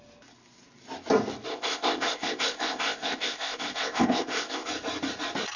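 Scotch-Brite abrasive pad scrubbed back and forth inside a welded aluminum tube, in scratchy strokes about three a second that start about a second in and become a lighter, even hiss near the end. It is scouring out the brown discoloration left where cutting oil cooked during welding.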